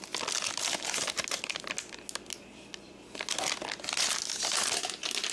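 Plastic bags of soft-plastic fishing lures crinkling as they are handled and dropped into a plastic tackle bin, in two spells of crackling with a short pause in the middle.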